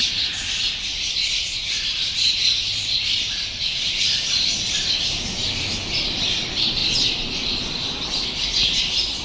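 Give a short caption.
A colony of cliff swallows calling without pause, a dense chatter of many short, squeaky chirps overlapping.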